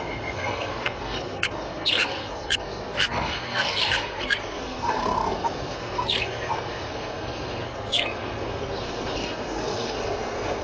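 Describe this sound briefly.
A pack of African wild dogs twittering: many short, high-pitched, bird-like chirps and squeaks, irregular and overlapping, over a steady background hiss.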